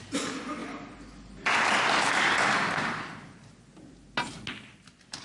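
Snooker-hall audience applauding: the clapping starts suddenly, then fades away over a second or two. A sharp click of snooker balls striking comes near the end, as clapping starts up again.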